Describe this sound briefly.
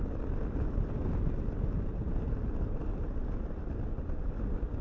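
Yamaha XMAX 300 scooter's single-cylinder engine pulling under a well-opened throttle at road speed, a steady drone mixed with rushing wind noise.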